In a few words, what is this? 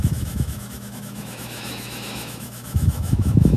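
colored pencil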